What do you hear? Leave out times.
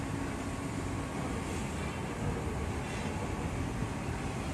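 Double-head laser cutting machine running.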